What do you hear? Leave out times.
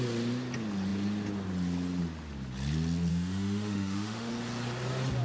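Off-road 4x4's engine revved hard and held at high revs while wheels churn through deep mud. The revs dip and climb again several times as it fights for grip.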